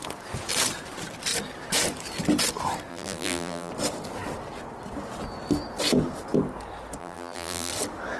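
Drawknife scraping bark off a log in short strokes, a dozen or so, each one sharp and brief, with a pause of a second or more near the middle.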